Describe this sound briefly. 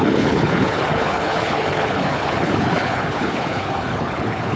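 Jet-ski-driven water jetpack running, its water jets rushing and spraying.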